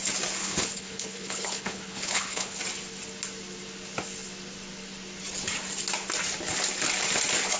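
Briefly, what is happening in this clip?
Dry baking ingredients being handled over a stainless steel mixing bowl.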